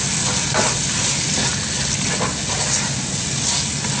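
Onions, masala and freshly added tomato slices frying in oil in a nonstick pot, sizzling steadily while a wooden spatula stirs them, with a few soft scrapes.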